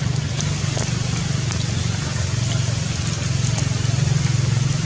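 A steady low motor hum with a constant hiss over it and a few faint scattered ticks.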